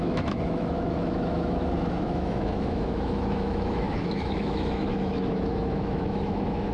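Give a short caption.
Go-kart being driven at racing pace, a steady loud motor note whose pitch falls and rises slowly as the kart slows and speeds up around the track.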